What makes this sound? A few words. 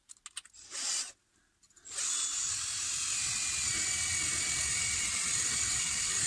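power drill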